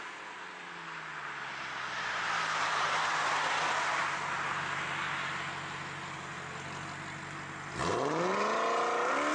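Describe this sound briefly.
Audi RS5 B8's 4.2-litre V8 through an Armytrix aftermarket exhaust.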